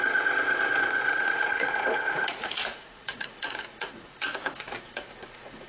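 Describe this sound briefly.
Early-1980s Hitachi top-load VCR's tape-transport mechanism running with a steady whine and a few sharp clicks.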